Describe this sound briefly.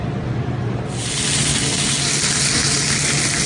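A steady low hum.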